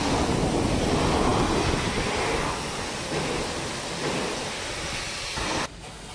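Pressure-washer jet spraying water onto a car body: a loud steady hiss and rush that cuts off abruptly about five and a half seconds in.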